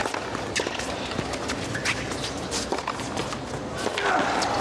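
Tennis rally: a serve and a string of sharp pops of racket strings hitting the ball, under a low murmur from the stadium crowd. About four seconds in, the crowd noise swells as the point ends.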